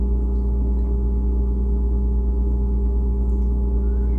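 Steady low electrical hum over faint room tone.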